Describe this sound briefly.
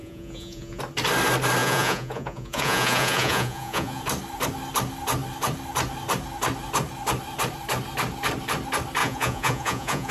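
Epson WorkForce WF-7720 inkjet printer running a print job. After a few clicks and a short pause it starts with bursts of mechanical whirring.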